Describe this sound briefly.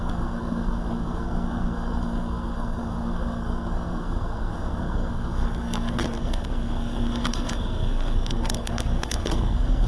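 Mercedes-Benz Citaro C2 city bus engine idling steadily while the bus stands still.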